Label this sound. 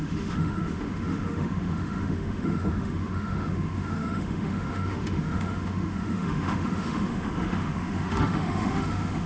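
bulldozer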